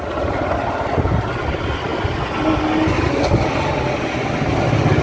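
Steady engine and road rumble of a moving vehicle, growing a little louder about halfway through.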